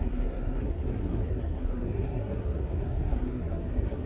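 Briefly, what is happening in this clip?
Steady road and engine rumble of a car driving at highway speed on a snow-packed road, heard from inside the cabin, with a faint steady hum throughout.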